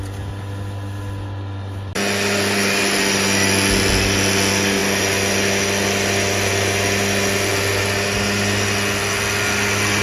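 Backpack motorized mist sprayer's small two-stroke engine running steadily at high speed, blowing a jet of spray through its nozzle. About two seconds in the sound jumps louder, with a stronger rush of air.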